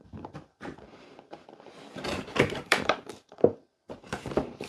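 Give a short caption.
Cardboard box and plastic packaging being handled: irregular bouts of scraping, tearing-like rustle and crinkling, with a few sharp knocks in between.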